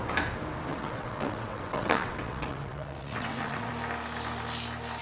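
A small hand scraping tool dragging chemically softened paint out of the grooves of an antique wooden dresser, with a few separate scraping strokes. After about three seconds the strokes give way to a steady low hum.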